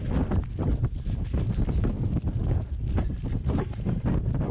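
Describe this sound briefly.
Wind buffeting the microphone of a camera carried at a run, a heavy uneven rumble crossed by many irregular knocks and rustles.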